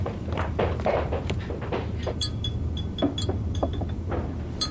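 Soft footsteps, then a spoon clinking lightly against a glass several times, stirring a drink.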